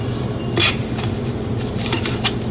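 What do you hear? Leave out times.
A kitchen knife shredding a head of cabbage on a plastic cutting board: irregular crisp cuts.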